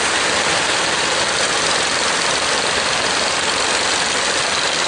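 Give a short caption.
Diesel engines of several wooden fishing boats running steadily as they motor through the estuary mouth, mixed with a steady rush of breaking surf.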